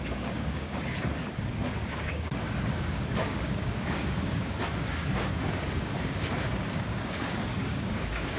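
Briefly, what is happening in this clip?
Sawmill log-handling machinery running: a steady, loud mechanical din from the log chain conveyor and yard equipment, with scattered sharp clanks and knocks.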